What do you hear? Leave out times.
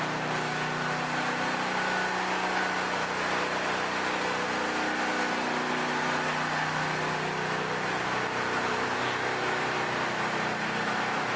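A generator running steadily in the background, a constant engine drone with a slightly wavering pitch.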